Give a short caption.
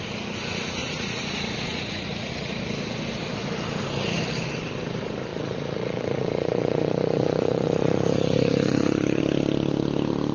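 Road traffic passing close by: cars, motorcycles and a bus, their engines and tyres swelling and fading.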